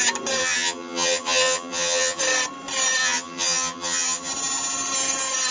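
A power tool cutting 16-gauge steel plate in about ten short stop-start bursts, the last one longer, over a steady motor whine.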